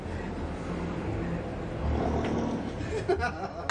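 Muffled voices and soft chuckling from a small group over a steady low rumble, with a single sharp knock just before the end.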